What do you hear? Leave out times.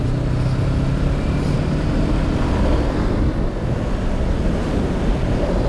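Honda CB500X's parallel-twin engine running steadily under way, mixed with heavy, even wind noise.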